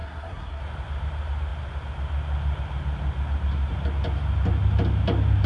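Ford 460 V8 in a 1940 Dodge truck idling steadily with a low rumble that grows a little louder over the second half.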